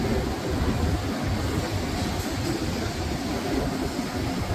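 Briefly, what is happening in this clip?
Plastic film scrap grinder running steadily under load, a loud, even mechanical noise, as LDPE and PP film is fed in and cut into flakes.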